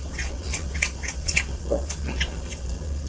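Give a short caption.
Close-miked chewing of a carrot-filled triangle gimbap.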